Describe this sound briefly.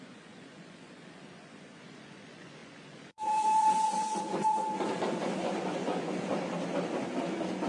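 A steady, even outdoor background hiss.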